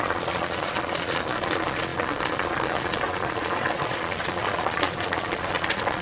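A heaped pan of sukiyaki simmering on a gas stove, with a steady bubbling crackle from napa cabbage, tofu and greens cooking in a sweet sake-and-sugar broth. A faint low hum runs underneath.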